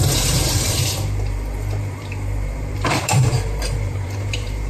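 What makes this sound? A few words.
water tap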